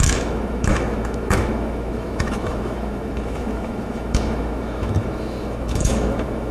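Sharp small clicks and a brief rattle from hands handling the parts inside an opened cassette boombox during disassembly: a short burst of clicking at the start, then single clicks about a second in, at a second and a half, and twice more later.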